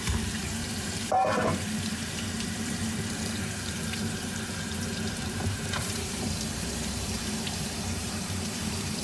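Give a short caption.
Kitchen tap running steadily, water pouring over diced bottle gourd in a stainless steel colander in a steel sink.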